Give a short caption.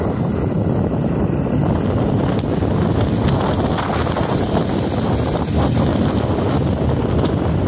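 Wind buffeting the microphone of a moving motorcycle, a steady loud rush with the bike's running engine and road noise underneath.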